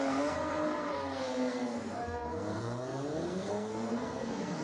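Rear-wheel-drive competition car's engine at high revs, its pitch falling, dipping about two seconds in, then climbing and falling again as it accelerates and changes gear.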